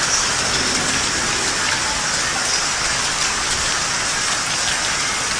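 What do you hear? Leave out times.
Heavy rain falling steadily, a constant hiss of water splashing on roofs, satellite dishes and the ground.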